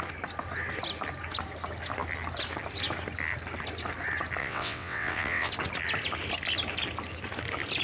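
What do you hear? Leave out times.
Small birds chirping: many short, quick calls overlapping, faint, over a steady low hum.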